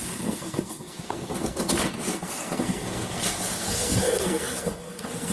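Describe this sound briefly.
Cardboard box being handled and opened by hand: the lid and flaps scrape and rustle, broken by several sharp knocks and taps.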